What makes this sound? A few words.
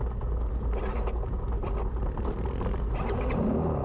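motorcycle engine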